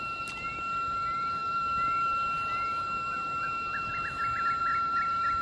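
Birds calling: short rising chirps about twice a second, then a quick warbling phrase in the second half. Under them runs a steady high-pitched whine.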